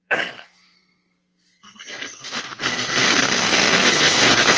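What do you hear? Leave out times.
Static over a video-call audio line from a participant's open microphone.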